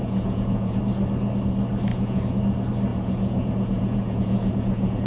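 Hardinge metal lathe running, a steady low hum.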